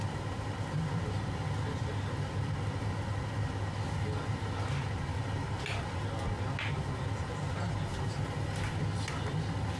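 Steady low kitchen hum while a pan of pork simmers in Sprite, with two sharp plastic clicks about six and seven seconds in as the ketchup squeeze bottle is handled.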